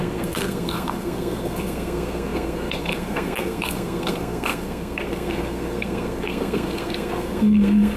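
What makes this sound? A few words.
chewing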